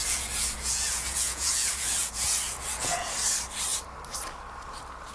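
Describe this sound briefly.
Carbon fishing pole sliding back over its roller and through the hands in a series of rasping rubs, as it is shipped back to land a hooked small roach.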